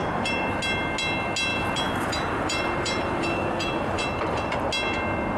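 Railroad grade crossing warning bell ringing in rapid, even strokes, about two and a half a second, as the crossing gates come down to warn of an approaching train. A steady low rumble lies underneath.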